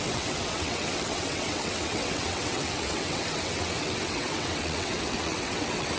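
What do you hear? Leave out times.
Steady rush of water cascading over rocks in a waterfall stream, an even hiss that does not let up.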